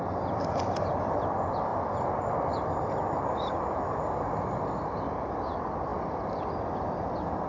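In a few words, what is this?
bird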